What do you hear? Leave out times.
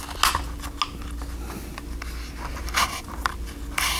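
Leather lace being pulled through the stitches of a leather holster by hand: soft rustling and rubbing of lace on leather, with a few sharp clicks.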